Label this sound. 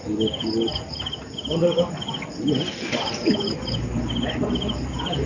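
cricket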